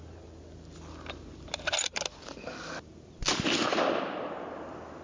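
Sig Cross bolt-action rifle in .308 Winchester, fitted with a Liberty Infiniti X suppressor, fired once about three and a half seconds in: a sharp report followed by a long fading tail. A few sharp clicks come about a second and a half before the shot.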